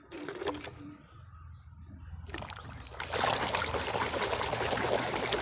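Hand scrubbing a toy in a tub of soapy water. A steady splashing and sloshing starts about three seconds in, after a few quiet knocks and clicks.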